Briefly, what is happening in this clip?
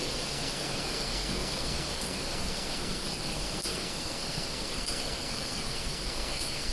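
Summer forest ambience: insects keeping up a steady high-pitched drone.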